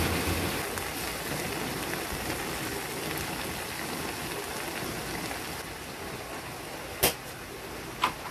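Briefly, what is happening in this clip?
Sayote strips sizzling and simmering in a pan, a steady sizzle that slowly dies down.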